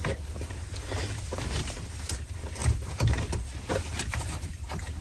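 Hands working a plastic wiring connector behind the dashboard trim: scattered light clicks and knocks, the loudest about three seconds in, over a low steady rumble.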